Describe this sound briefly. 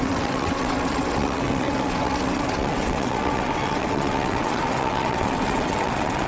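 Hiroden 100 series streetcar No. 101 running along street track, heard from its open front platform: steady wheel-on-rail running noise.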